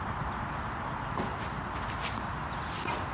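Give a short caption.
Tennis balls from a ball machine bouncing on a hard court and struck with a racket on backhand strokes.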